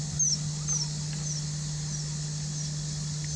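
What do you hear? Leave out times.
A bird calling.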